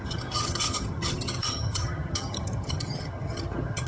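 Metal spoon scraping and clinking against a ceramic plate, a run of short clinks and scrapes with the sharpest about one and a half seconds in.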